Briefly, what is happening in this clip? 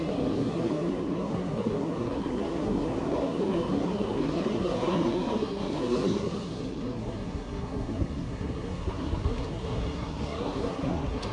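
Surf breaking and washing up a sandy beach, swelling and easing as each wave comes in, with wind rumbling on the microphone.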